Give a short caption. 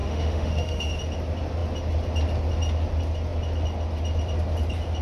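Scania N230UD double-decker bus on the move, heard from inside the upper deck: a steady low engine drone with road noise, and a faint high-pitched squeak now and then.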